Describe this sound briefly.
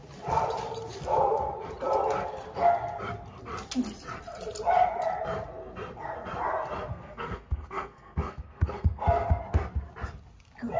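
Rottweiler barking and vocalising in a run of drawn-out, pitch-bending calls.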